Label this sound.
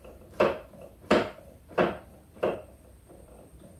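embroidery machine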